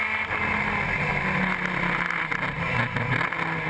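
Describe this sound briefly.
BMW 2002 race car's four-cylinder engine at racing revs, heard from inside the cabin.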